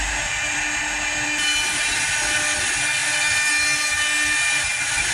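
CNC wood lathe turning a square wooden blank into a spindle: a steady motor whine under the rough hiss of the cutter chipping the wood. The hiss turns brighter about one and a half seconds in.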